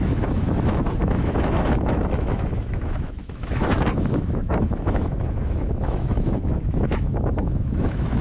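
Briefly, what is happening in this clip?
Wind buffeting a helmet-mounted camera's microphone as a mountain bike rides down a dry dirt track, mixed with tyre noise on loose dirt and the bike's rattles and knocks over bumps.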